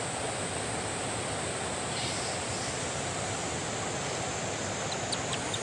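Steady outdoor rushing noise with no breaks, and a few faint small clicks about four and a half seconds in.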